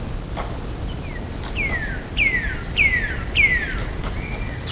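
A songbird singing faintly: four clear whistled notes, each sliding down in pitch, about two thirds of a second apart, then near the end a quicker run of four fuller, higher notes.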